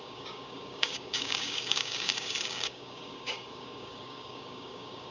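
Stick (electric arc) welding tack weld on steel grille bars: the arc strikes about a second in and crackles for about two seconds, then strikes again briefly near the middle.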